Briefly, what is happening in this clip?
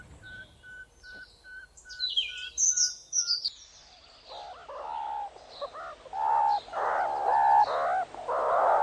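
Chirping animal calls.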